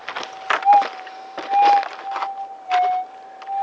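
Gold prospecting metal detector's steady threshold hum, swelling briefly in pitch and level about three times as the target is brought up in the dug soil. Sharp clicks and scrapes of a small pick in stony dirt sound over it.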